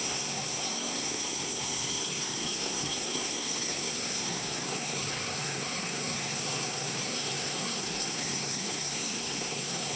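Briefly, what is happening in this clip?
Woodland Mills HM122 bandsaw mill's 7 hp gasoline engine running steadily under load while the band blade saws through a sycamore cant.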